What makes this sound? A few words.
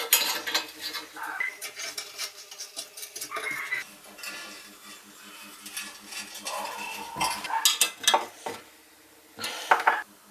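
metal parts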